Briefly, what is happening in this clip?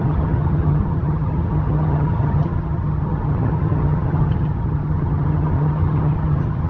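Cabin noise inside a Volkswagen ID. Buzz Cargo electric van driving and picking up speed from about 45 to 75 km/h: a steady low road and tyre rumble, with no engine note.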